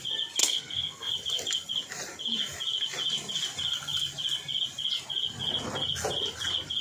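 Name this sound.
insect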